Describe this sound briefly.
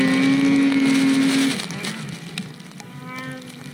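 Snowmobile engine revving hard and easing off again and again.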